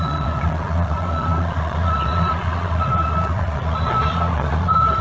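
Reversing alarm on heavy earthmoving machinery, a single-pitched beep of about half a second repeating roughly once a second, over the steady low rumble of the machines' engines.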